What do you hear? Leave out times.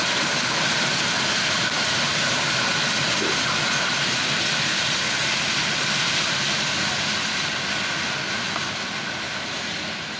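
Bangladesh Railway intercity express train rolling past on the track.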